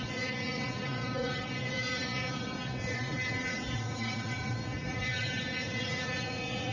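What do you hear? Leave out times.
Electric toothbrush buzzing steadily while brushing teeth in the mouth.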